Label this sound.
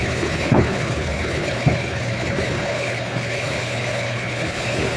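hand mixer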